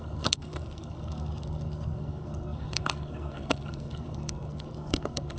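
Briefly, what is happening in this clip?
House finches pecking and cracking seed in a plastic window feeder.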